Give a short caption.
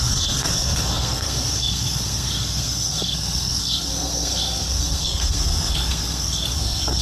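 Steady high-pitched chirring of an insect chorus, with a few short calls from young hens foraging in the grass.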